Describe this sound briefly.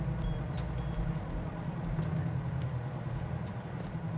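Sailboat's inboard diesel engine idling steadily.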